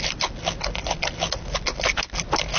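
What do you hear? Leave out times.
Close-miked chewing and crunching of a sauce-coated fried pork cutlet: dense crackling mouth sounds, broken by a few short pauses between mouthfuls.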